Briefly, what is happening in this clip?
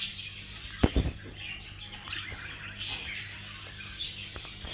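Aviary birds, among them cockatiels, chirping and squawking.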